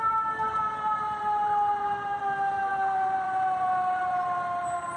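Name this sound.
siren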